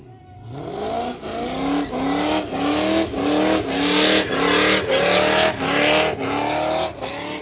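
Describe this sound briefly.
A car spinning donuts.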